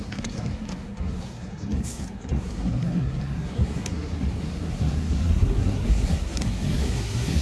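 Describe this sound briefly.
Car cabin noise while driving in rain.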